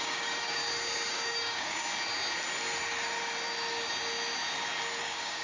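Catchwell C6 Plus cordless stick vacuum running as it is pushed over the floor: a steady, quiet motor whir with an even hiss and a faint hum.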